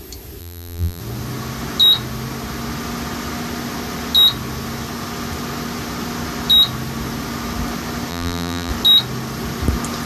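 Induction cooktop control board giving short, high error beeps, five of them a little over two seconds apart, while the display shows error code E1. Its cooling fan starts about half a second in and runs with a low hum, slowing briefly at each beep.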